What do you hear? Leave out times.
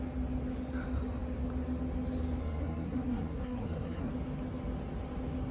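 Northern Class 156 diesel multiple unit approaching the platform, with a steady low engine drone and rumble.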